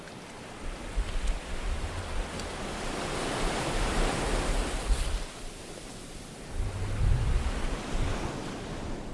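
Sea surf washing in, a noisy rush that swells to its fullest around three and a half to four and a half seconds in, with deep rumbles underneath that are loudest about six and a half to seven and a half seconds in.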